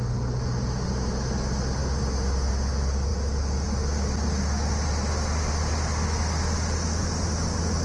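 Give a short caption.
A Cessna Aerobat's four-cylinder piston engine drones steadily, heard inside the cabin.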